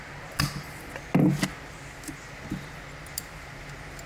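A hand-held cutter snapping through a thin wooden dowel: a sharp snap about half a second in, then a louder knock just over a second in, followed by a few faint ticks.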